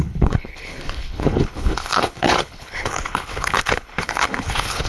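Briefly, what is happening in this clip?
Cardboard battery packaging being cut and torn open by hand. A few separate sharp rips come first.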